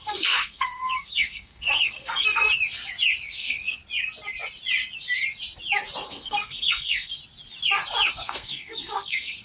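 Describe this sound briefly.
Several chickens clucking and calling.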